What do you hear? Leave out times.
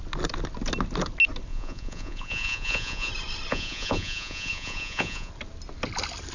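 A hooked smallmouth bass being reeled in on a spinning reel from a fishing kayak and brought to the boat: reel cranking, water and hull noise, and handling clicks in several separate bursts.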